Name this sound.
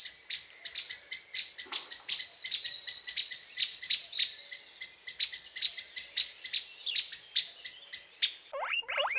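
guinea pig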